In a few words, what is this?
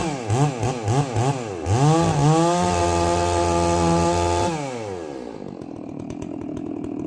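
chainsaw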